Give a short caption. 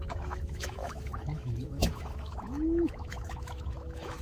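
Shallow muddy water splashing and trickling as a person wades through a tidal mudflat.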